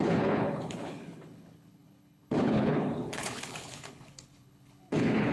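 Large bass drum struck with a mallet three times, about two and a half seconds apart, each beat ringing out slowly before the next. The beats keep time for a children's group drill, cueing each change of arm position.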